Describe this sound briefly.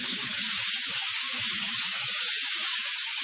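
Compressed-air spray gun spraying a coat of primer onto a motorcycle fuel tank.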